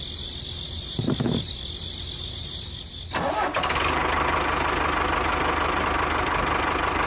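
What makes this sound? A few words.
small motor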